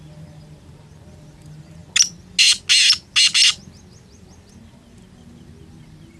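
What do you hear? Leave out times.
Caged male black francolin calling. Two loud bouts of short, harsh, grating notes.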